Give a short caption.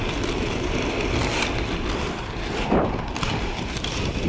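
Inline skate wheels rolling over rough asphalt, with wind buffeting the microphone.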